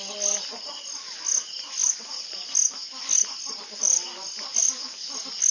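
Insects chirping: a steady high trill with a louder short chirp repeating about twice a second. A faint low call sounds under it at the start.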